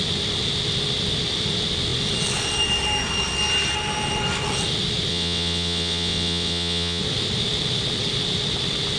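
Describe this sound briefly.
Table saw running steadily with its blade spinning while walnut pieces are fed through on a sled fixture.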